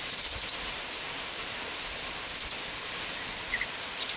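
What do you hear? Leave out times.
Black-winged flycatcher-shrike (jingjing batu) calling.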